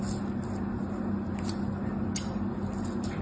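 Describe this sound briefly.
A fine needle scraping lines into bars of soap.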